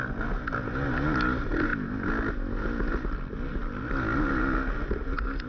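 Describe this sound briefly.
Off-road dirt bike engine ridden hard on a rough trail, its revs rising and falling constantly as the throttle is worked, with a few sharp knocks from the bike over the ground.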